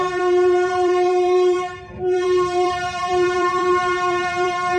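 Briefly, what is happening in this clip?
Train horn sounding in long, steady blasts on a single note.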